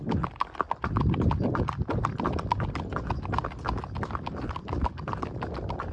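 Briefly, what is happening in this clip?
Hoofbeats of a Tennessee Walking Horse gelding on asphalt pavement: a quick, steady clip-clop of sharp hoof strikes as he is ridden along at his walking gait.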